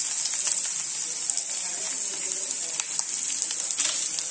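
Onion, green chilli and potato mixture sizzling in hot oil in a kadai: a steady hiss with scattered faint crackles.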